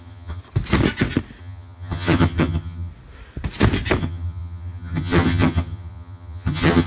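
Repeated bounces on an in-ground trampoline: a thump of the mat at each landing, about one every second and a half, seven in all.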